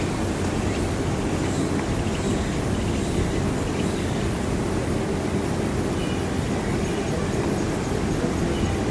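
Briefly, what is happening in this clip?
Steady outdoor background with insects chirping in a fast, even high-pitched pulse, and a few faint clicks.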